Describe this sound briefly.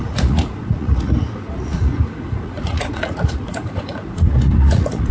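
Round typewriter-style keys of an iGear KeyBee wireless keyboard clicking in irregular bursts of typing.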